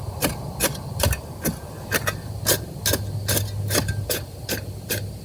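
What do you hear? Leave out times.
Steel-bladed shovel digging into hard clay soil, scraping and crunching as the blade cuts and lifts clods.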